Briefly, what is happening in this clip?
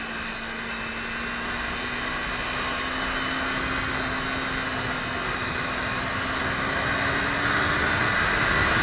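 Kawasaki Ninja 300's parallel-twin engine running at road speed under heavy wind rush.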